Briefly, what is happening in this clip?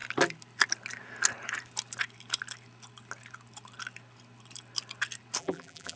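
A person chewing loudly with the mouth open, with many sharp crunching clicks in quick succession, over a steady low electrical hum.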